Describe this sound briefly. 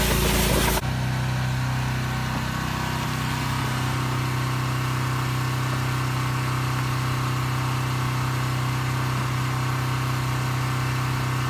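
High-pressure washer spray hissing against a semi truck's engine bay and cab, over the steady hum of the washer's motor.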